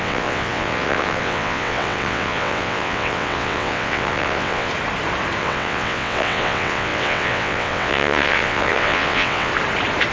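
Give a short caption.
Swollen, fast-flowing flood river rushing steadily, with scattered small splashes and knocks.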